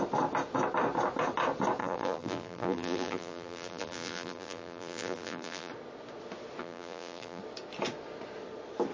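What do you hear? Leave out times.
Plastic clicking and rattling as the parts of a Russian 16-35-100PRO film-developing double spiral are fitted and turned by hand.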